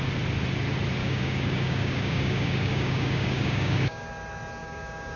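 347 stroker small-block Ford V8 running steadily on an engine dyno. It cuts off abruptly about three and a half seconds in, leaving a low, steady electrical hum.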